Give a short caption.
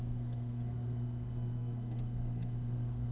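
A handful of light, high-pitched clicks from a dropper bottle tip tapping against a glass test tube while solution is dripped in.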